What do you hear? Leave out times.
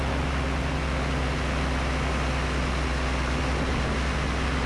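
Kolb Firefly ultralight's engine and propeller running steadily in flight, with a rush of air over the airframe.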